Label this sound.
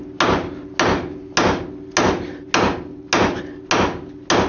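hammer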